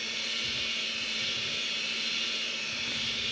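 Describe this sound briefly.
Electric hand mixer running steadily at one speed, its steel beaters whirring through thick jalebi batter in a metal bowl.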